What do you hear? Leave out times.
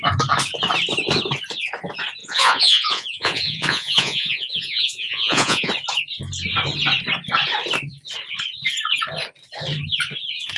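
A flock of Rhode Island Red chickens clucking and chattering continuously while feeding, with frequent quick taps of beaks pecking at coconut pulp on a plastic slatted floor.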